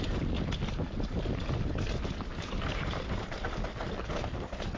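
Wind buffeting the microphone over a constant rattle and clatter of a mountain bike rolling fast over rough trail, with many small knocks throughout.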